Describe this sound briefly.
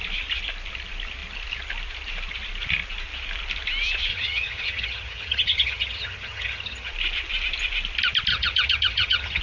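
Pine siskins chattering at a feeder.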